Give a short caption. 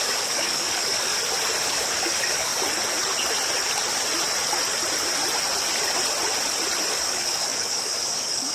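Steady nature ambience: an even rush like running water under a high, unbroken insect drone.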